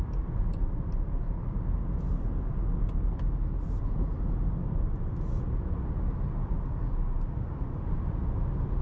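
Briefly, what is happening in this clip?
Steady in-cabin noise of a 2024 Range Rover Evoque with the 2.0-litre four-cylinder petrol engine, cruising at motorway speed: an even low road-and-engine rumble heard from inside the car.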